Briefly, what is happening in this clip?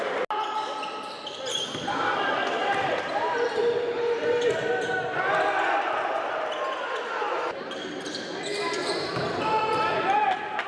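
A basketball being dribbled on a hardwood gym floor, each bounce a sharp knock that echoes in a large hall. Indistinct voices of players and spectators run underneath throughout.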